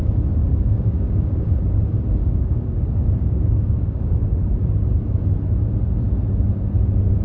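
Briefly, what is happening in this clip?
Steady low rumble of a car driving at highway speed: engine and tyre road noise.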